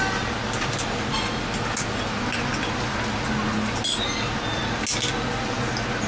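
Crab being eaten by hand: scattered sharp clicks and crackles as pieces of shell are pulled apart and bitten, the sharpest about four and a half seconds in, over a steady background hiss.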